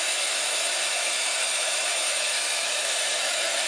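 Embossing heat tool running steadily on its high setting: an even rush of blown hot air with a faint high whine from its fan.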